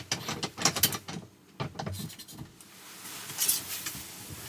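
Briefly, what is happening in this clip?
Irregular rustling, knocks and clicks of things being moved and handled.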